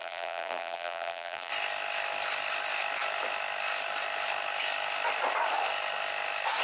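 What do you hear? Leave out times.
A cloth rubbing wax oil into pine boards, with a few light knocks of wood, over a quiet steady hum.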